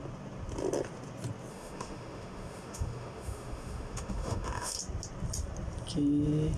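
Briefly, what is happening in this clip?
Fingers rubbing, scraping and tapping on a cardboard product box as it is handled and opened.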